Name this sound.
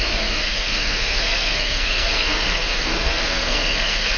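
quadcopter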